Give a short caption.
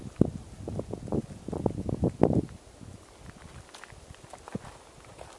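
Footsteps on a dirt trail, walking downhill.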